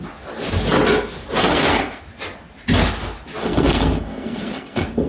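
Packaging and statue parts being handled: irregular rustling and scraping in bursts, loudest about one and a half seconds in and again from about two and a half to three and a half seconds in.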